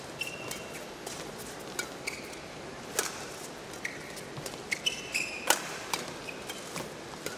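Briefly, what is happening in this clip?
Badminton rally.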